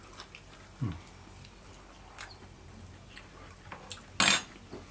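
Tasting at the table: a metal spoon clattering once against a dish a little after four seconds, with a short low "mm" about a second in and faint cutlery and mouth sounds between.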